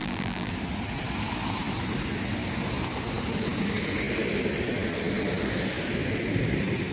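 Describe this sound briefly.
Heavy rain and water running over a flooded street, with cars swishing through the water on the wet road.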